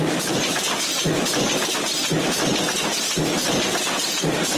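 Automated stamping press running with a progressive die, punching steel parts for self-closing cabinet hinges: a loud, dense metallic clatter with a heavier stroke about once a second.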